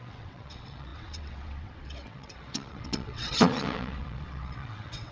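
Paintless dent repair glue pull: a few light clicks, then a sharp pop about three seconds in as a glue tab is pulled off the car's body panel, lifting the dent, with a short ring after it and more light clicks near the end.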